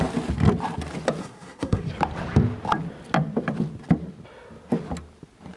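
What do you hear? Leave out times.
Irregular wooden knocks and clicks with rustling in between, from branches and logs being handled.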